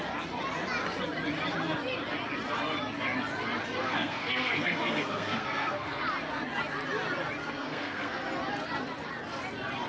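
An audience of children chattering, many voices talking over one another without a break.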